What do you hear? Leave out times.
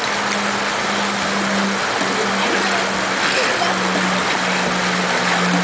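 Outdoor pool ambience: a steady rush of moving water and wind on the microphone.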